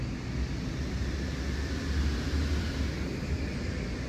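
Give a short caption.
A passing vehicle or aircraft.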